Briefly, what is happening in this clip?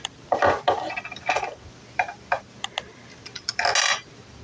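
Small screwdriver clicking and scraping on the screws of a TrackMaster toy train coach's wheel chassis, with scattered sharp clicks and clinks as small parts are handled and set down on a table.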